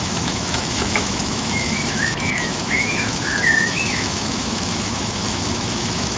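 Miniature live-steam traction engine sizzling steadily as it comes up to steam. A bird chirps a few short notes around the middle.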